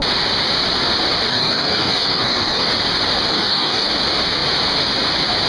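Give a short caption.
Rushing water of a cascading waterfall, a dense steady roar.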